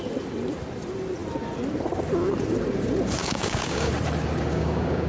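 A flock of white doves cooing, with wavering low calls overlapping. About three seconds in comes a brief burst of sharp flutters as the flock takes off, followed by a low steady hum.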